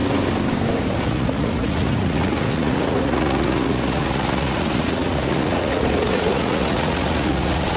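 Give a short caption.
525 hp whole-tree wood chipper running at full throttle while chipping logs, its heavy diesel engine and cutting head making a loud, steady noise as chips blow out of the discharge chute.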